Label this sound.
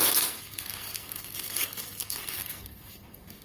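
plastic bag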